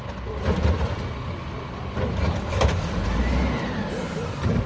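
WhiteGMC Amrep Octo automated side-loader garbage truck working its arm to dump a recycling cart: the diesel engine runs up under hydraulic load with a whine that rises and falls. Sharp knocks of the lifted cart against the arm and hopper, one about a second in and a louder one near three seconds.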